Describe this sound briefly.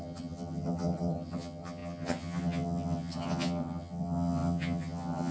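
Maine Coon cat purring steadily.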